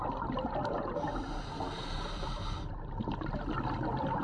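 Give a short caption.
Scuba breathing through a regulator underwater.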